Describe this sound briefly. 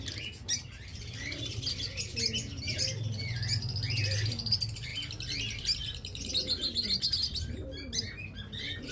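A cageful of peach-faced lovebirds chattering together: many overlapping high chirps and squeaks, with scattered sharp clicks, over a low hum.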